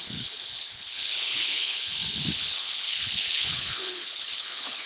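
Water spraying steadily from an outdoor shower and falling on a child standing under it: an even hiss.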